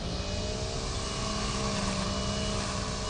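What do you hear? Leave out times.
A motor vehicle's engine running at low speed, its pitch sagging and rising gently, over a steady rush of wind or road noise.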